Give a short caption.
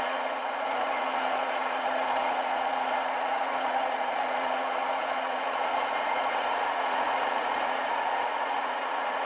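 Vertical milling machine running.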